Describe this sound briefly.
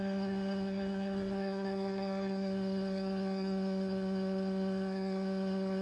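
The FPV glider's onboard electric motor and propeller, heard from the plane itself.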